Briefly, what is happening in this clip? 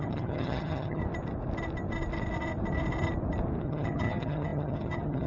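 Wind rushing over the microphone of a bicycle-mounted camera while riding, with tyre and road noise underneath.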